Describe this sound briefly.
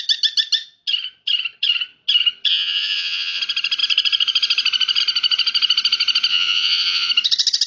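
Caged long-tailed shrike (cendet) singing loudly: a fast, scratchy chatter of rapid repeated notes.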